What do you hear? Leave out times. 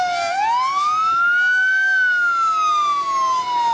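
Fire engine sirens sounding together, several pitches overlapping.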